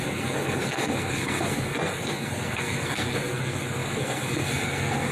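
A dog nosing and shoving a taped-up cardboard box across the carpet: scattered light knocks and rustles of cardboard, the sharpest about two seconds in.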